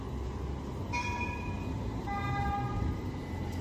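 A street tram passing close by, rolling with a steady low rumble. A held high tone sounds from about a second in, then gives way to a lower held tone that lasts until near the end.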